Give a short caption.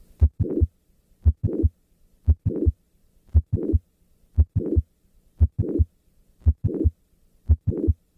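Heart sounds over the cardiac apex in mitral valve prolapse.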